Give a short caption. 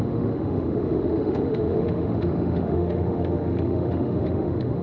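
Inside the cabin of a Fiat Panda with a naturally aspirated 1.0 three-cylinder mild-hybrid petrol engine: steady road and engine noise while driving.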